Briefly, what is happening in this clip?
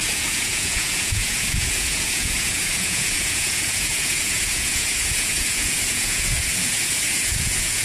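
Mountain stream and small waterfall splashing over rocks: a steady rushing hiss of falling water.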